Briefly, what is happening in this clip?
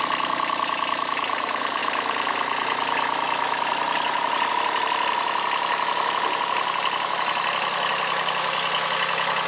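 Kubota B7001 compact tractor's diesel engine running steadily as it pulls the hoist cable.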